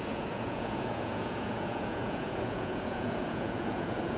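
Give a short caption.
E233-series electric train pulling away.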